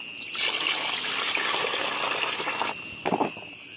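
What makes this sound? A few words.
pouring water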